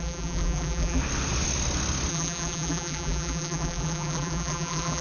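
Road traffic: a steady rumble of motor vehicle engines and tyres on the road.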